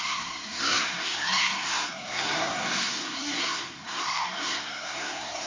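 Karearea Talon V2 5-inch racing quadcopter on 6S with Dalprop Spitfire props, its motors and propellers whining in flight, the pitch rising and falling repeatedly with throttle changes.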